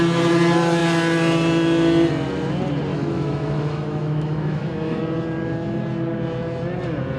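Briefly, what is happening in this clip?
Small-displacement racing motorcycles running on track, several engines overlapping, their pitch rising and falling as riders accelerate and shift gears.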